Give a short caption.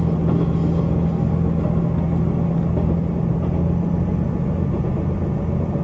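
KiHa 185 series diesel railcar heard from inside the car: the diesel engine runs steadily under power.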